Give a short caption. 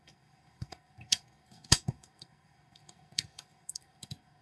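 LEGO-compatible plastic bricks clicking and snapping together as pieces are handled and pressed onto a plate.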